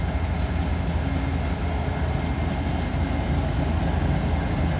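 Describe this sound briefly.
CSX diesel locomotives rolling past, their engines running steadily.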